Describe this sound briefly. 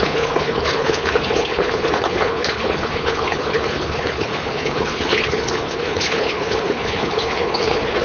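Water trickling and splashing down inside PVC hydroponic towers, a steady bubbling wash dotted with small drips.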